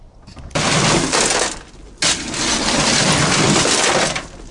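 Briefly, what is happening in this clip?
Shovels digging into a load of gravel and tipping it into a wheelbarrow: a loud, gritty crunching and clattering of stones.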